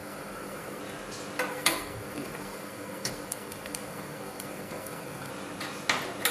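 A few faint, sharp clicks and taps as rubber bands are stretched and snapped onto the clear plastic pegs of a Rainbow Loom, the clearest about one and a half seconds in and a pair near the end, over low room hiss.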